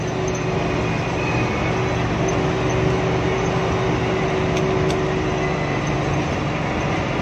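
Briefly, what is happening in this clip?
Steady engine and wet-road noise of a Hino AK8 bus, heard from inside the cab while driving in rain.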